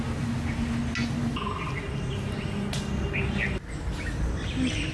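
Small birds chirping now and then over a low steady background, with one sharp clink of a metal serving spoon against a steel pot about a second in.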